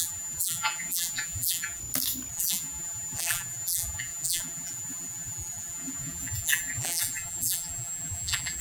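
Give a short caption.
Java macaque grooming a person's hair.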